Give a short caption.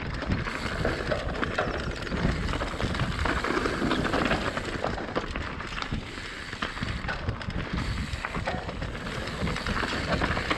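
Mountain bike riding a dirt trail: tyres rolling over dirt and rocks with steady rattling from the bike, and wind on the microphone.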